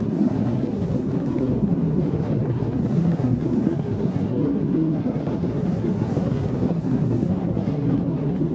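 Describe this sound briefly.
Loud, steady rush of wind buffeting the microphone of a camera moving fast down a groomed ski slope, with the hiss of sliding over packed snow beneath.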